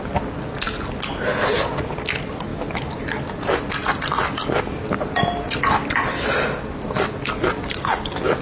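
Close-miked wet chewing and mouth smacking of a person eating soft pig brain in chili oil, with many short clicks and smacks throughout.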